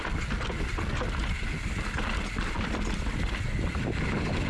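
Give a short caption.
Wind rushing over a GoPro Hero 8's microphone, mixed with the constant clatter and rattle of a YT Tues downhill mountain bike's tyres, chain and suspension over rocks and roots at speed.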